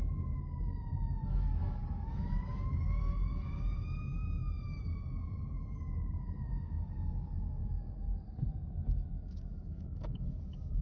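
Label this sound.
siren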